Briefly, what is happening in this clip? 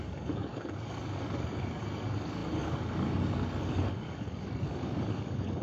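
Motorcycle engine running while riding, mixed with road and wind noise on the mounted microphone.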